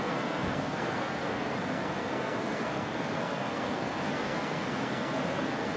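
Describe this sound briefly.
Great Falls of the Passaic River: heavy water falling in a steady, unbroken rush.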